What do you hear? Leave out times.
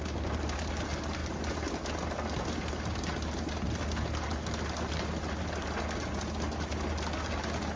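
A fishing boat's engine running steadily with a low, even hum, under a constant hiss of noise.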